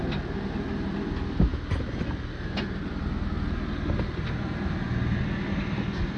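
Jeep Wrangler's engine running at low revs as it crawls over rock ledges, with a few knocks and clicks and one thump about one and a half seconds in.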